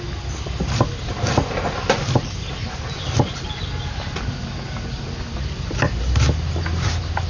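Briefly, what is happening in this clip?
Kitchen knife chopping on a thick wooden chopping board.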